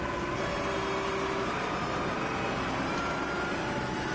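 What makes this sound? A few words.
wood chipper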